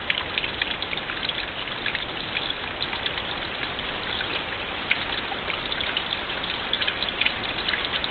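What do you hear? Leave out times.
Water trickling steadily, with many small irregular drips and splashes, heard through a trail camera's microphone.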